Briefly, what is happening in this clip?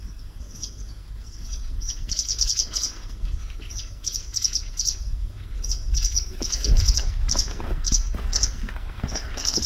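Small songbirds chirping.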